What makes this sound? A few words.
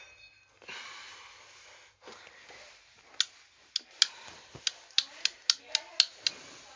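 cable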